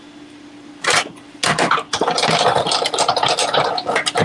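Irregular clicks, taps and rustles of paper craft pieces and supplies being handled on a desk, starting about a second in.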